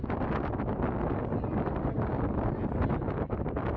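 Wind buffeting the camera microphone on an open ferry deck: a loud, steady, gusty rumble.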